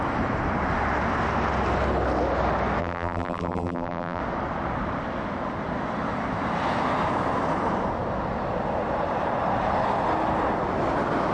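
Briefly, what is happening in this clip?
Motorway traffic: tyre roar and diesel engines of lorries and cars passing, swelling and easing as each vehicle goes by.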